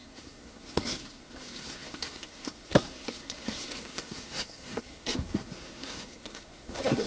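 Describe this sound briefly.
Handling noise from a WW2 military gas mask bag stuffed with clothes: fabric and plastic rustling with scattered sharp taps and knocks.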